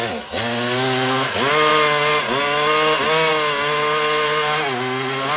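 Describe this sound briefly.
Husqvarna petrol hedge trimmer's two-stroke engine running at high revs.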